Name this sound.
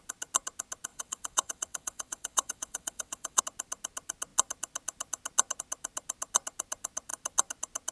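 watch movement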